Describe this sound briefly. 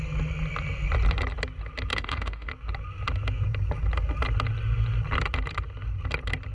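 Traxxas Stampede 2WD RC monster truck driving over concrete, heard from a camera mounted on the truck. A heavy, continuous low rumble from the truck's vibration and tyres, an electric motor whine that rises and falls as it speeds up and slows, and many sharp knocks as it hits bumps and seams.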